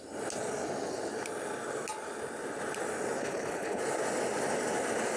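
Primus Kinjia gas camping stove being lit: a few sharp clicks as the knobs are turned, then the gas burners running with a steady rushing hiss that grows a little louder. The burner noise is really loud for a camping stove.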